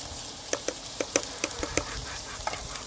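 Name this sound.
frying pan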